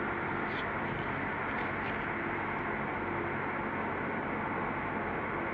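Steady road and engine noise of a Toyota 4x4 cruising on a paved highway, heard from inside the cab, with a few faint ticks between about one and two seconds in.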